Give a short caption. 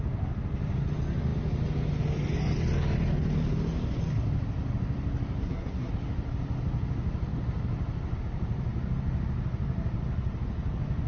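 Sakai road roller's diesel engine running steadily as the roller works over compacted soil.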